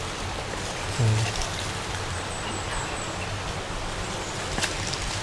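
Small waterfall and stream trickling down a rock face: a steady hiss of running water, the flow weak in the dry season. A brief low voice-like murmur comes about half a second in.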